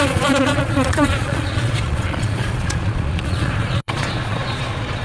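A flying insect buzzing close by, its pitch wavering and breaking off, loudest in the first second or so, over a steady low rumble.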